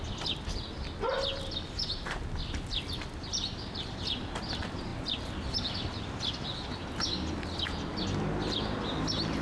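Small birds chirping: many short, high chirps repeating throughout, over a low background of street noise.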